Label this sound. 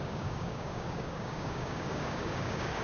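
ocean waves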